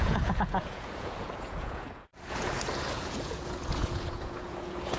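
Wind and water noise aboard a small fishing boat at sea, an even rushing hiss. It cuts out for a moment about two seconds in, and a faint steady hum and a couple of light knocks come in after it.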